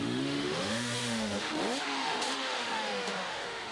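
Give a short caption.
Enduro dirt bike engine revving, its pitch rising and falling several times as the throttle is worked.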